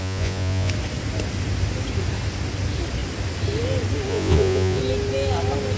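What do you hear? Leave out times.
A volleyball being struck by players' hands and forearms.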